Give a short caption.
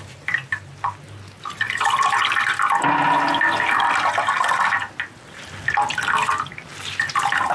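Fresh juice of crushed unripe grapes running and dripping from a hand-squeezed cloth bag into a pot of juice, in repeated stretches of splashing with short pauses between squeezes.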